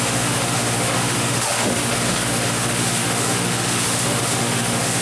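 Steady low drone of the fishing boat's engine running. About one and a half seconds in there is a brief falling whoosh.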